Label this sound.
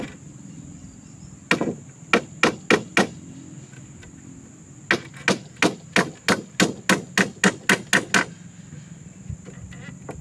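wood chopping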